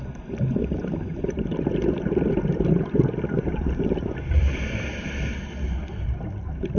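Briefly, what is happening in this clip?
Scuba diver breathing through a regulator, heard underwater.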